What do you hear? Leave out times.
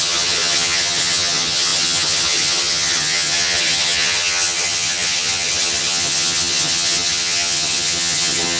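Electric maize crushing machine running steadily while grinding dry maize into chicken feed: a loud, even hiss over a steady low hum.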